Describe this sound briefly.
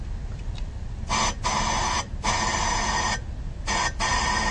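Compressed air from a handheld air gun blown into an engine cylinder in a series of bursts.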